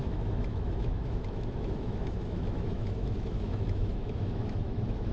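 Steady rumble of a car driving on a rain-soaked road, heard from inside the cabin, with faint ticks of raindrops on the windshield.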